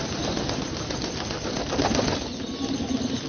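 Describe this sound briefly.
Wings of rose-ringed parakeets flapping as they fly on and off a feeder, in a few short, faint flurries.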